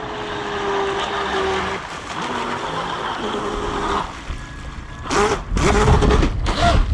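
Radio-controlled electric boat on a 6S battery running across the water toward shore: a faint wavering motor whine over water noise. It grows much louder and rougher about five seconds in as the boat comes close, splashing.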